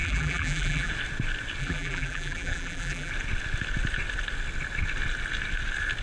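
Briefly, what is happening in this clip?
Giant full-suspension 27.5-inch mountain bike being ridden over rough ground: a steady low rumble of tyres and wind on the microphone, with scattered clicks and rattles from the bike.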